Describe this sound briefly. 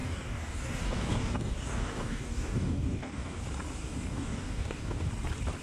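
Wind buffeting the microphone of a mountain bike rider's camera while descending a dirt singletrack, over the rumble of knobby tyres rolling on dirt and rock. Occasional knocks and rattles come from the bike over rough ground.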